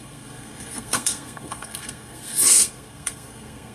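Light handling clicks and taps as cat-eye eyeliner stencils are picked up and positioned: two sharper clicks about a second in, a few small ticks after them, a short rustling hiss a little past halfway, and one more click later.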